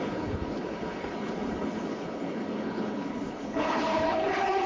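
Train running across the Forth Bridge, heard from aboard as a steady running noise. Near the end a horn sounds, stepping from a higher note to a lower one.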